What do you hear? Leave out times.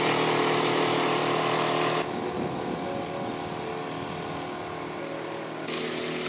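Suzuki 6 hp outboard motor running steadily at speed, pushing a loaded inflatable catamaran.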